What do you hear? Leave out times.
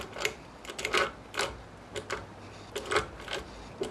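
Hand tool scraping and rubbing on a pine board's edge.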